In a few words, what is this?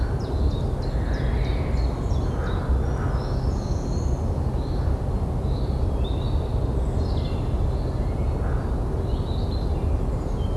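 birds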